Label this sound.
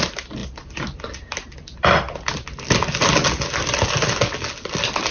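plastic bag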